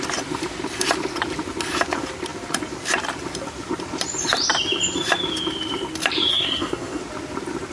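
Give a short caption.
Kitchen knife slicing a carrot on a thick round wooden chopping block: irregular sharp knocks as the blade meets the board, some of them loud.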